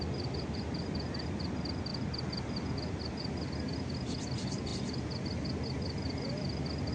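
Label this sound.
insect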